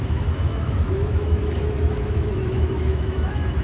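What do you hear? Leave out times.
Steady low rumble of background noise with a constant hum.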